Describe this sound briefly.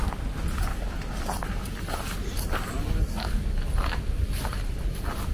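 Footsteps on a gravel path with a steady low rumble underneath and faint distant voices.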